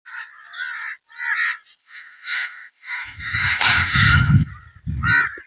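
A bird calling over and over in short, repeated calls, with one sharp crack about three and a half seconds in.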